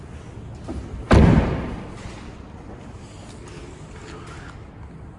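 A car door on an Audi A5 convertible being shut once with a single heavy thud about one and a half seconds in, followed by a few faint handling sounds.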